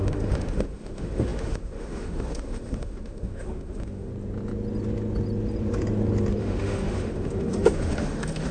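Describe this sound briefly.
Jeep Cherokee XJ's 2.1 L four-cylinder turbodiesel heard from inside the cab, pulling under load.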